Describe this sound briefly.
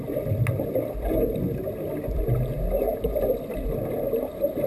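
Muffled underwater water noise: waves and swell sloshing and rushing around an action camera in its waterproof housing, with a few faint ticks.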